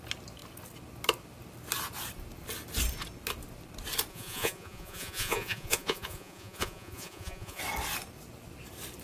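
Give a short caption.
Chef's knife scoring whole crappie on a wooden cutting board: irregular short scrapes and clicks as the blade cuts through the scaly skin and taps the board, while the fish are handled and shifted on the board.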